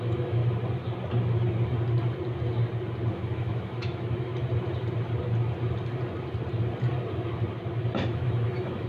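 Metal spatula stirring a simmering curry in an aluminium karahi, knocking sharply against the pan a few times, loudest about two-thirds of the way through, over a steady low rumble.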